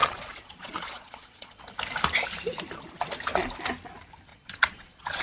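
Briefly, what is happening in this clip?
A small dog splashing about in a plastic tub of water, the water sloshing and splattering in irregular bursts.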